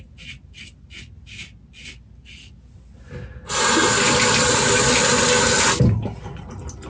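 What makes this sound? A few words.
safety razor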